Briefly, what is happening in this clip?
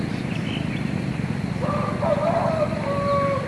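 Rooster crowing.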